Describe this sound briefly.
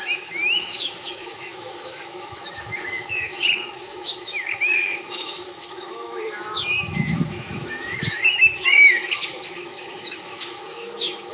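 European goldfinches twittering: quick, high chirps and trills over a steady low hum.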